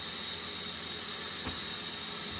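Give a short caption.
Band saw running steadily while its blade rips a thin tree branch lengthwise.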